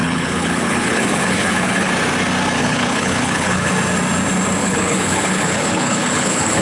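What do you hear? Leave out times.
Two coupled Class 220 Voyager diesel-electric units pulling away, their underfloor diesel engines droning under power as the cars pass.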